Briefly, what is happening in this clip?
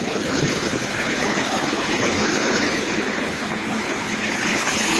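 City buses and other road traffic driving past, engines running and tyres hissing on the wet road. The sound swells several times as vehicles go by.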